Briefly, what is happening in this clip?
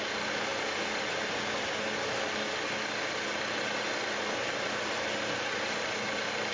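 Belt sander running with a small steel blank held in locking pliers pressed against its abrasive belt, a steady grinding rasp of metal on the belt.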